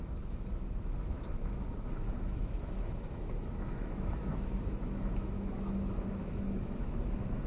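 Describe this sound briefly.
Bicycle rolling over brick paving.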